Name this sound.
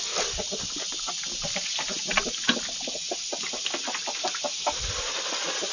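chicken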